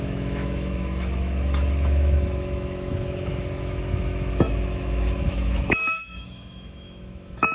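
An engine running steadily, a low hum with steady tones above it, cutting off suddenly about six seconds in. After that it is quieter, with a few sharp metallic clinks that ring briefly.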